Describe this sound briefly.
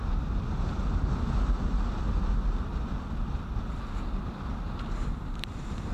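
Strong storm wind buffeting the microphone over the rush of rough waves against a small motorboat's hull as it runs through the chop.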